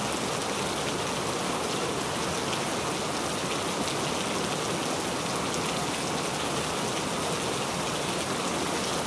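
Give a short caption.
Heavy rain falling steadily.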